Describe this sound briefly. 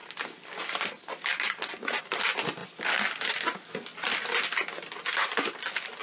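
Latex modelling balloons rubbing and squeaking against each other and the hands as they are twisted and wrapped, in a quick irregular run of short squeaks and rubs.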